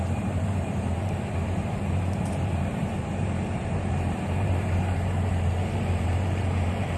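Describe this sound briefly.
A steady low engine hum, like a motor idling, with a faint hiss of background noise above it.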